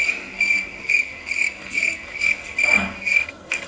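Cricket chirping in an even pulse, about two chirps a second, starting abruptly and stopping shortly before the end, with a short soft knock about three seconds in.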